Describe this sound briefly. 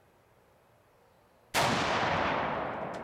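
Mosin-Nagant M44 carbine firing one 7.62x54R round.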